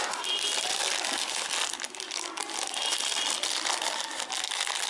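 Thin plastic wrapping crinkling as hands unwrap it: a dense, continuous run of small crackles.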